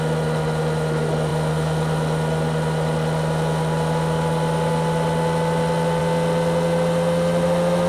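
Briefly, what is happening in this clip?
Yamaha MT-09's three-cylinder engine running at a steady cruise.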